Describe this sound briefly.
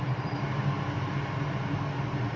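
A column of tanks and other armoured military vehicles driving past, their engines making a steady low drone.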